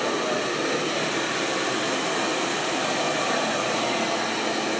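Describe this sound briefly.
Handheld hair dryer running steadily, blowing on a short haircut during blow-dry styling.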